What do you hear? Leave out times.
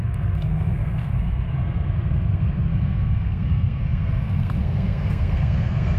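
Boeing 747-8 freighter's four GEnx jet engines rumbling as the jet rolls out on a wet runway.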